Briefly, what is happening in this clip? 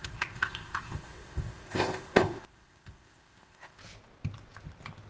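A silicone spatula stirring chocolate as it melts into hot cream in a saucepan: soft wet squelches and many light clicks and scrapes against the pot.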